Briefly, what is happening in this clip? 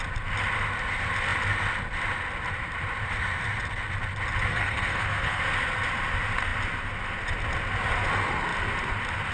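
Steady rushing noise of riding a bicycle on rough, cracked asphalt.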